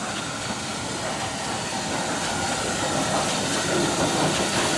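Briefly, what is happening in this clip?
BR Standard Class 4 2-6-4 tank locomotive 80072 running into a station with a train of coaches, growing steadily louder as it approaches.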